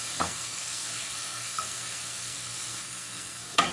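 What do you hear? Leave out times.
Chopped onion and garlic frying in butter in a pot, sizzling steadily with the scrape and tap of a silicone spatula stirring.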